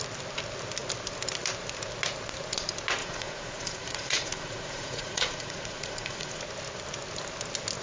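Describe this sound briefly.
Wood logs burning in a fireplace, crackling with irregular sharp pops and snaps. The pops come in clusters with quieter gaps between them.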